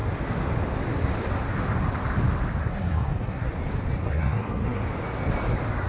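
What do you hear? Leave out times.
Wind rushing hard over a microphone on a hang glider in flight, a steady low buffeting rumble.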